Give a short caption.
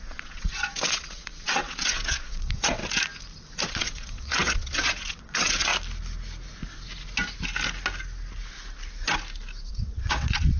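Long-handled shovel digging into loose stony soil.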